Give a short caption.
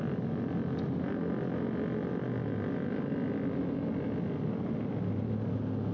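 Yamaha R15 V3's 155 cc single-cylinder engine running under way, pulling the bike up to speed through third and fourth gear, with wind noise on the microphone and other motorcycles in traffic alongside.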